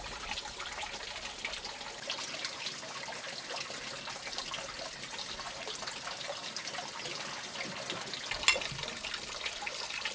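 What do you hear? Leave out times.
Running water trickling steadily.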